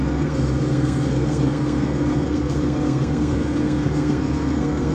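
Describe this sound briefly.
Steady low mechanical hum with a constant tone and no changes in level.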